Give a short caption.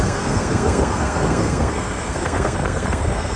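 Komatsu PC600LC-8 excavator's six-cylinder turbodiesel engine idling steadily.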